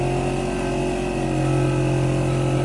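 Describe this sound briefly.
Excavator-mounted vibratory pile hammer running while it drives a steel pile, a loud steady hum over the excavator's diesel engine.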